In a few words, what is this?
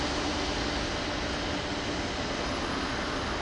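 ambient noise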